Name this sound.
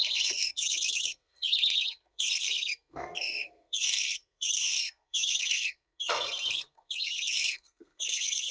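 budgerigar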